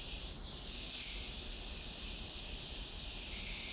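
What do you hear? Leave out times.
Paint spray gun hissing steadily as it sprays paint onto a steel part.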